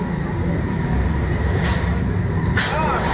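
Steady low rumble while the Slingshot reverse-bungee ride capsule waits, then, about two and a half seconds in, a sudden rushing burst as it is released and flung upward, with riders' voices starting just after.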